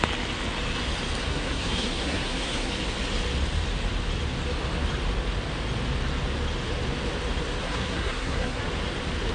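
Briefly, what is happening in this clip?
Steady hiss of rain and tyres on a wet city road as cars pass through a rain-soaked intersection. It opens with a moment of the minibus interior that cuts off abruptly.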